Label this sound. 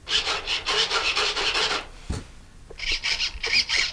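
rustling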